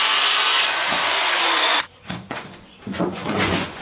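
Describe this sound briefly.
Milwaukee circular saw cutting through a 2x4 board.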